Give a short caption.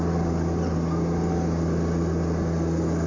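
John Deere 1025R compact tractor's three-cylinder diesel engine running at a steady speed as the tractor drives, heard from the operator's seat.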